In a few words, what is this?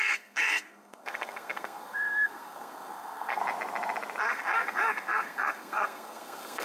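duck call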